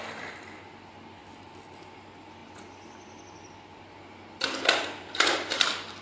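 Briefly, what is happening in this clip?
Hard plastic knocks.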